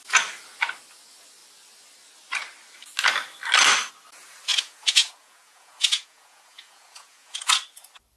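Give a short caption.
Lee Pro 1000 progressive reloading press being worked on 9mm cases: an irregular string of metallic clicks and clacks with a few short rattles as the shell plate indexes the cases from station to station.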